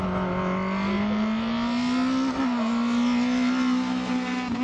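Peugeot 306 kit-car's engine under hard acceleration, its pitch rising steadily for about two and a half seconds. It then dips briefly, as at a gear change, and holds high revs, with another short dip near the end.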